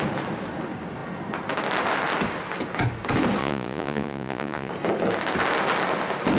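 Aerial firework shells bursting in quick, overlapping succession: a continuous rumble of booms and crackle, with sharper bangs near the start, about halfway through and near the end.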